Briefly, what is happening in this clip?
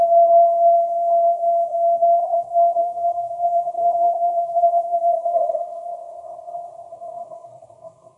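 Playback of a night field recording of a long, siren-like howl.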